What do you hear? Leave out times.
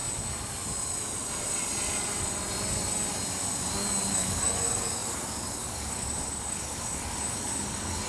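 Witespy quadcopter's electric motors and propellers whining steadily as it hovers and flies, the pitch rising and falling now and then as the throttle changes.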